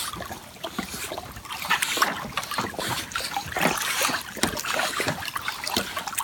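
Two golden retrievers paddling through lake water, a faint, irregular splashing and lapping.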